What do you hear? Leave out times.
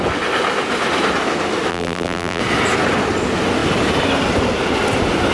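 Intermodal freight train passing close, led by a Siemens Vectron class 193 electric locomotive: a long string of wagons carrying truck trailers rolls by in a steady rush, with occasional knocks from the wheels.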